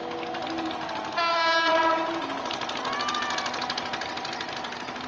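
Diesel locomotive sounds one horn blast about a second in, loud at once and fading after about a second, over the steady drone of its engine as it approaches.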